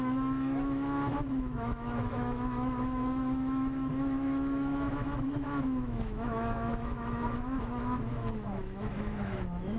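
Honda Civic rally car's four-cylinder engine heard from inside the cabin, running hard at high revs. It holds a steady high note for several seconds, then eases off and drops in pitch over the second half, and the revs jump back up quickly at the very end.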